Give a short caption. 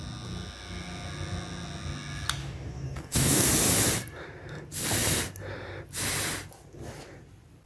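Three puffs of breath blown onto a freshly soldered wire joint on a 9 V battery terminal.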